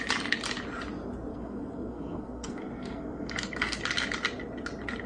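Ice cubes clinking and rattling against a glass mason jar as iced coffee is stirred with a straw, in two bursts of quick clicks: one at the start and another about two-thirds of the way through.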